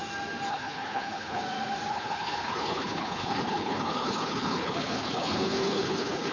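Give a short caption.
Lisbon metro train running in the station.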